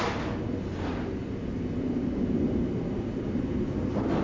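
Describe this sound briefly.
Workshop background with a steady low hum, broken by several short knocks and thuds from someone moving about off camera.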